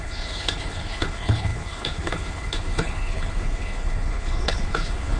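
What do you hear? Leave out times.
Computer mouse and keyboard clicks, about a dozen short taps at irregular intervals, over a steady low electrical hum with faint high whine tones.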